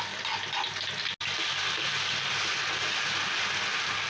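Pounded garlic and green chili paste sizzling steadily in hot oil in a wok, with a spatula scraping and tapping the pan in the first second. The sound cuts out for an instant about one and a half seconds in, and there is a sharp knock near the end.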